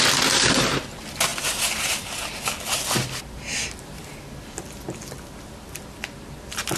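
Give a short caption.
Close-up chewing of poutine, with small clicks and taps.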